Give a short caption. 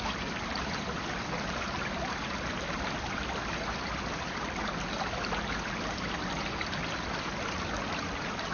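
Steady rush and trickle of river water washing against the rocks of the bank.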